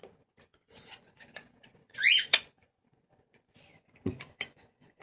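Orange plastic canister stand being worked and snapped onto a metal butane/propane gas canister: scattered small clicks and scrapes of plastic against the can, with a short rising squeak about two seconds in, ending in a sharp click, and a few knocks near the end.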